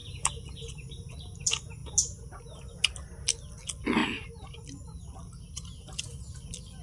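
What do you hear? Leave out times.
Eating by hand: chewing and lip smacks, with wet rice and chicken curry squished between the fingers, in many short soft smacks and clicks.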